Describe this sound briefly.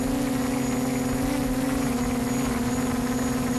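DJI Mavic quadcopter's motors and propellers humming steadily in flight, one strong tone with higher tones above it that waver slightly in pitch.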